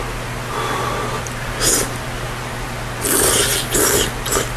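Slurping soba noodles from a bowl of hot curry broth: several short noisy slurps, the loudest a little past halfway.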